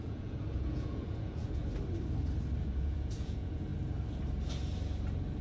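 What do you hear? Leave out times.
Inside a Wrightbus StreetLite single-deck bus under way: a steady low rumble of engine and road noise.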